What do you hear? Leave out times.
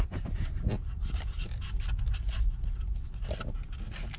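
Fingers rub, scrape and click against a rubber hose and the plastic PCV fitting in a car's engine bay while spreading oil on the fitting. Small irregular ticks and scratches sound over a low steady rumble.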